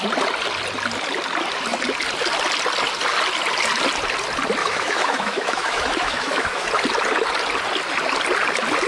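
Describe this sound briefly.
Steady rush of a river's current flowing over a pebble bottom.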